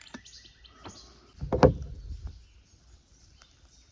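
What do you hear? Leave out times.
A hit drawn through a small water bubbler pipe: faint drawing and bubbling.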